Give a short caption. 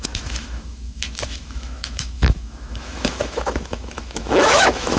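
Rustling and scattered knocks and clicks of someone moving and handling things close to the microphone.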